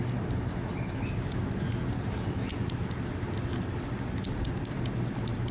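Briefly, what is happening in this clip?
Young domestic rabbits chewing fresh green leaves close up: quick, irregular, crisp crunching clicks, over a steady low background hum.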